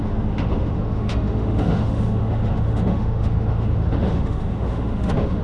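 KiHa 183 series diesel limited-express railcar under way: the diesel engine hums steadily over constant rail and running noise, with a few scattered clicks of the wheels over rail joints.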